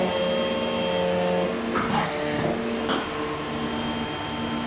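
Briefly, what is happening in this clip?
Servo hydraulic forging press running with a steady hum made of several held tones.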